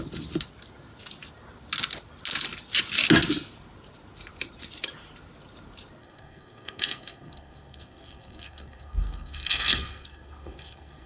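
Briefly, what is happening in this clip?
Kitchen scissors snipping the antennae and whiskers off prawns over a stainless steel bowl.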